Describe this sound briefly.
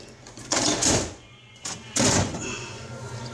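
High-voltage output of a homemade electric-fishing inverter being fired.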